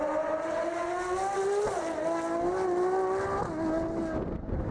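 Ferrari V12 track car accelerating hard, its engine note climbing steadily. It shifts up twice, about two seconds in and again about three and a half seconds in, with a sharp drop in pitch each time, and the note fades as the car pulls away.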